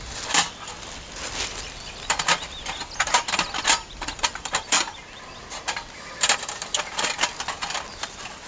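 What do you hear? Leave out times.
Thin steel panels of a folding twig stove clinking, scraping and rattling as it is unfolded and slotted together, a string of irregular sharp clicks.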